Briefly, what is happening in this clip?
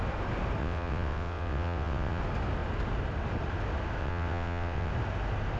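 Steady low rumble of a moving vehicle, loud and unchanging.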